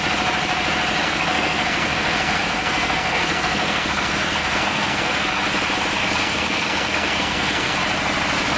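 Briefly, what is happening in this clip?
Engine-driven band sawmill running steadily, the engine knocking evenly under a whir of machinery.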